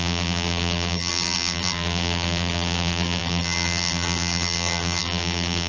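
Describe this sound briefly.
Table saw running at speed with a steady high blade whine while shelf ends are crosscut on its sliding table.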